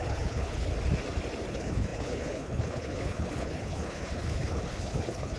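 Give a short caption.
Wind buffeting the microphone over the rush of water past the hull of a Pearson Triton sailboat under sail.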